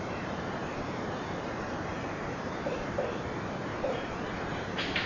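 Steady background hiss with a marker writing on a whiteboard: a few faint strokes in the middle, then a quick run of short squeaky strokes just before the end.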